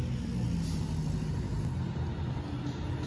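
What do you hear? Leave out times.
Fire truck engines running as the trucks drive slowly past in procession.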